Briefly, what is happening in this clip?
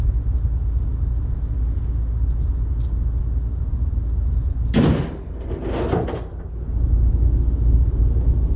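Semi-truck diesel engine idling with a steady low rumble, its pitch wavering a little in the first part.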